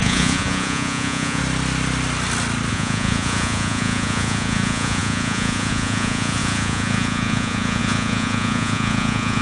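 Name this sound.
small engine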